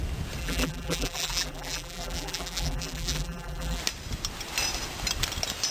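Scattered light clicks and clinks of climbing gear (carabiners and hardware) during a lead climb, over a low rumble of wind on the microphone.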